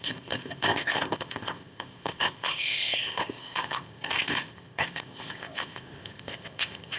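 Plastic Lego bricks clicking and knocking as the parts of a Lego puzzle box are handled and a drawer and pin are pushed into place. A brief high-pitched wavering cry comes about two and a half seconds in, and a louder rattle near the end.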